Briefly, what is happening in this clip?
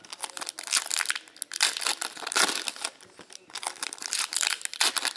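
Foil trading card pack wrappers crinkling as they are torn open and handled, in a dense, irregular stream of crackly rustling.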